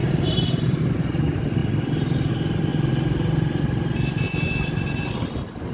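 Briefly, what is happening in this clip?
Motorcycle engine running steadily as it is ridden along a road.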